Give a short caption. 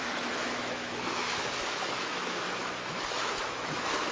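Steady rush and splash of water at a catamaran's bow as it cuts through calm sea, with a few brief louder surges. A faint low steady hum runs underneath.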